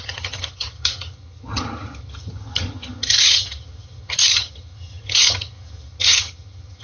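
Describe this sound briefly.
Ratcheting screwdriver with a socket bit tightening a nut onto a bolt.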